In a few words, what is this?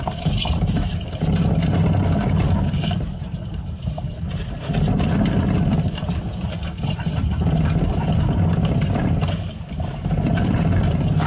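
hamster wheel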